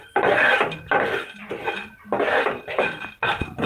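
Wooden spatula stirring roasting chana dal and urad dal around a nonstick kadai: about six short scraping strokes, roughly one every half second.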